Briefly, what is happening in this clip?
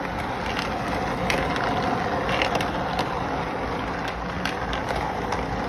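Electric model train running around its track loop: a steady rattling run of the motor and wheels with many small clicks as the wheels cross the rail joints.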